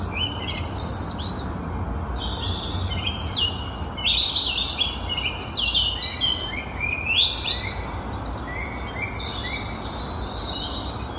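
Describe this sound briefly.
Birdsong: many short chirps and trills, one after another throughout, over a low steady hum.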